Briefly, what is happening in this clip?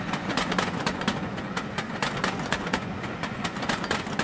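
Steam-hauled passenger train passing at speed, its coaches' wheels clicking rapidly over the rail joints.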